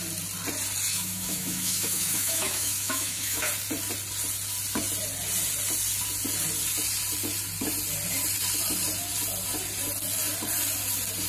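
A wooden spatula stirring and scraping mushroom masala and chopped tomatoes in a non-stick pan, with irregular scrapes and knocks over a steady sizzle of frying.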